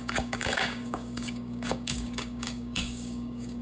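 A deck of tarot cards being shuffled and handled by hand: a quick run of flicking clicks in the first second, then a few more around three seconds in, when a card is laid down. A steady low hum sits under it.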